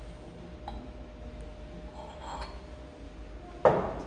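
Stemmed glass mugs handled on a wooden counter: a few faint clinks, then one loud glass knock with a short ring near the end.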